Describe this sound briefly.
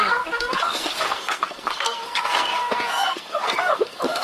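Domestic chickens clucking as they are fed.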